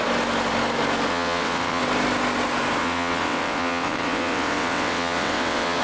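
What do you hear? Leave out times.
Case 580K backhoe's four-cylinder diesel engine idling steadily; its note shifts slightly up and down a few times.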